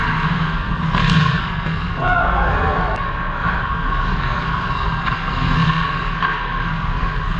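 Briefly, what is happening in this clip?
Ice hockey rink ambience during play: a steady rush of arena noise with distant voices.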